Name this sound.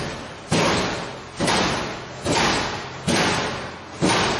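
bangs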